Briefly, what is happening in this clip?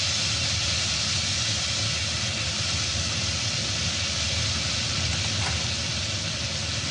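Pork spareribs sizzling steadily as they fry in oil in a wok.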